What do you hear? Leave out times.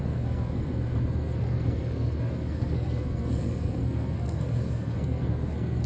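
Old TempStar R22 air-conditioner condensing unit running with a steady low hum from its compressor and fan.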